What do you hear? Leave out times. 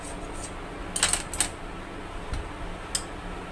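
Kitchen knife cutting through a ball of soft flour dough and tapping on a granite countertop: a scatter of short sharp clicks.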